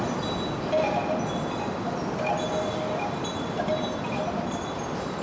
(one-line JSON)
{"title": "Berlin Hobrechtstr. - street ambience", "date": "2011-04-08 20:20:00", "description": "street ambience, wind chimes", "latitude": "52.49", "longitude": "13.43", "altitude": "41", "timezone": "Europe/Berlin"}